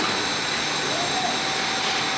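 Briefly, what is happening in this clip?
A fully automatic LED lamp exposure machine running: a steady airy machine hiss with a faint held tone, and now and then a short click or clack from the mechanism.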